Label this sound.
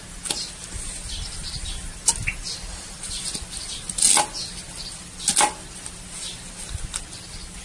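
cooking pot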